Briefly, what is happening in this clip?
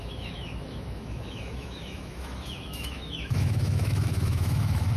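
Short bird chirps over a quiet outdoor background.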